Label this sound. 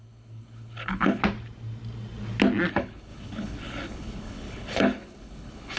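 knife chopping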